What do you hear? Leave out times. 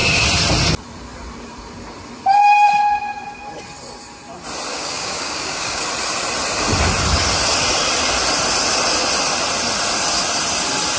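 Steam hissing loudly as a saddle-tank steam locomotive passes close alongside.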